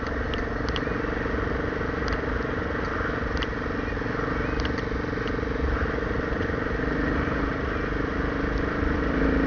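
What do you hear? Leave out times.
Enduro dirt bike engine running steadily at low revs while riding through snow, with scattered small clicks.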